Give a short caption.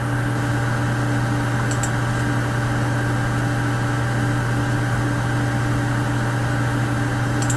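A steady low electrical hum runs throughout. Over it come a dozen or so faint, scattered clicks of a computer mouse.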